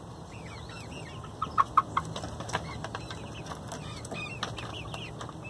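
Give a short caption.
Backyard laying hens clucking quietly.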